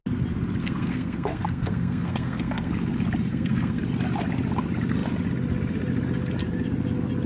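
A steady low rumble with light splashing and sloshing of hands working through shallow muddy paddy water. The sound cuts out completely for an instant just after the start.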